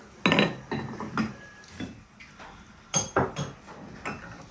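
Small tea glasses and glass saucers clinking and tapping on a wooden table: a string of short, sharp clinks at irregular intervals, several in quick succession a little past halfway.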